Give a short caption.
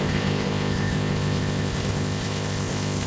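Craftsman mower's 6.5 hp Briggs & Stratton Quantum single-cylinder engine running steadily after a carburetor clean.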